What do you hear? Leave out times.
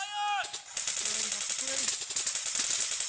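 Airsoft rifles firing on full auto.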